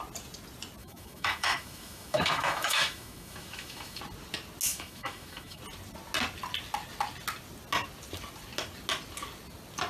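A small utensil stirring thickening slime mixture in a plastic bowl, with irregular clicks and knocks against the bowl's side. A few sharper knocks come about one and a half to two and a half seconds in.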